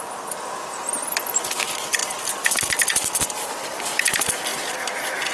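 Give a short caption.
Hand wrench clinking and clicking against the metal of a turbo diverter valve as its bolts are undone: scattered light metallic clicks.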